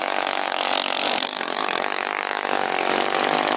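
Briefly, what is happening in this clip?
Several racing kart engines running hard at high revs, their pitch rising and falling and overlapping as the karts pass.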